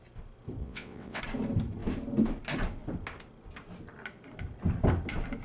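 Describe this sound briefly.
Handling noise from an old Jebao wavemaker controller: irregular clicks, knocks and thuds as its open plastic housing, circuit board and three-pin connector cable are handled and moved about on a workbench.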